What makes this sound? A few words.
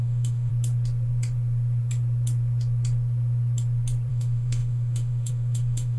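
computer mouse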